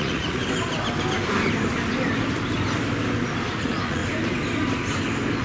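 Outdoor ambience: birds chirping here and there over a steady low background.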